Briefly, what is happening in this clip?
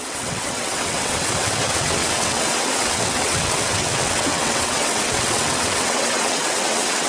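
A small cascading waterfall, about 10 to 12 feet high, spilling in many thin streams down stepped rock ledges: a steady rush of falling and splashing water.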